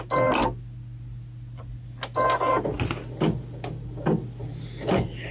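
Baby Lock embroidery machine getting ready to stitch the tack-down: a short motor whir as the hoop carriage moves, then a series of light clicks about once a second over a steady low hum.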